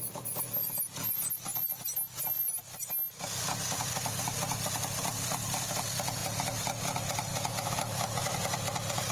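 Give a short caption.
Vintage two-stroke twin motorcycle engine, a Scott Flying Squirrel, running as the bike rides across the lot and grows louder with uneven bursts of throttle.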